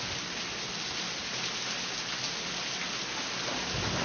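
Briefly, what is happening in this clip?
Steady rain falling through a thunderstorm, with thunder rumbling several times.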